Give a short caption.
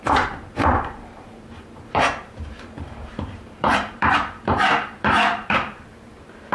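Kitchen knife chopping onion on a wooden cutting board: about a dozen sharp, unevenly spaced knock strokes.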